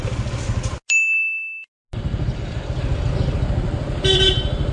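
TVS Apache single-cylinder motorcycle engine running with a fast low pulse while riding. About a second in it breaks off into a second of silence with a short high beep, then resumes. A vehicle horn honks briefly near the end.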